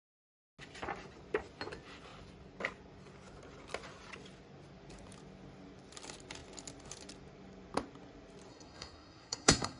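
Stationery being handled on a desk: scattered clicks and taps of pens and small objects, and the rustle of a plastic pouch of pens, with a sharp knock near the end.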